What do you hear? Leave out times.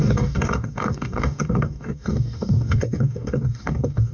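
Screwdriver tightening a wire terminal screw in a plastic switch-panel enclosure: irregular clicks, taps and scrapes of metal on plastic.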